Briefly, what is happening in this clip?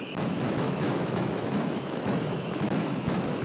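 Mascletà.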